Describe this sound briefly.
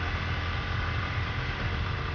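Motor scooter engine running while riding.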